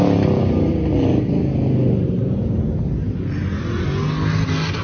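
Pickup truck engine running, its pitch falling just after the start and then settling to a steady run.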